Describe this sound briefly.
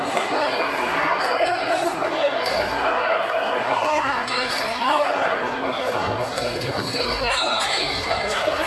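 Basketball game in a large echoing gym: a ball bouncing on the hardwood court amid indistinct shouts and chatter from players and spectators.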